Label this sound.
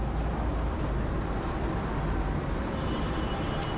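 traffic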